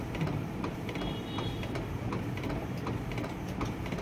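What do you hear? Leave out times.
Epson L8050 inkjet printer printing on a thick PVC card fed directly without a tray. The print head carriage shuttles back and forth as the card steps through, a steady mechanical whirring with fine ticking.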